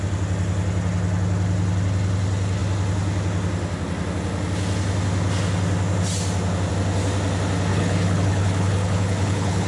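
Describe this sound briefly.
Two CC 205 diesel-electric locomotives pulling a long loaded coal train slowly closer, their engines giving a steady low drone that grows gradually louder.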